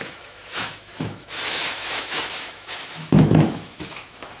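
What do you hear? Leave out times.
Thin plastic wrapping crinkling and rustling in repeated bursts as it is pulled off a leather holster on the bench.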